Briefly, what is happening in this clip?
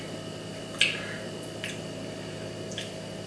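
A few faint, sharp mouth clicks and smacks as food is tasted.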